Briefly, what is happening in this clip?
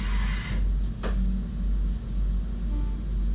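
Running noise inside the cab of a moving SGM Sprinter electric multiple unit: a steady low rumble with a sharp click over the rails now and then, and hiss that swells briefly a few times.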